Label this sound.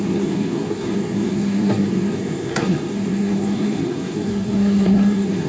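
sewing machine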